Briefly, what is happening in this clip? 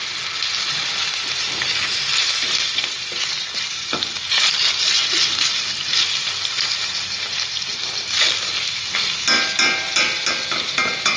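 Minced pork sizzling in hot oil in a stainless steel pan while it is stir-fried to firm the meat.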